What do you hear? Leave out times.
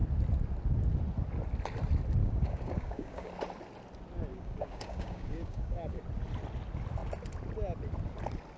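Wind buffeting the microphone in long gusts with short lulls, over choppy water lapping and splashing close by.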